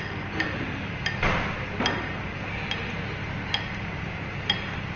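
Chopsticks and a ceramic spoon clinking against a ceramic bowl of noodle soup as the noodles are mixed: about seven light, irregularly spaced clinks, over a steady low hum.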